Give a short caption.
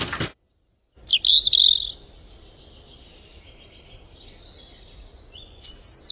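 A heavy truck engine runs with a steady low drone.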